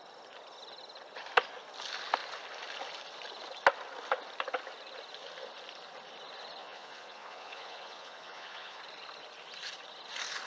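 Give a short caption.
Outdoor ambience from a wildlife webcam at a waterhole.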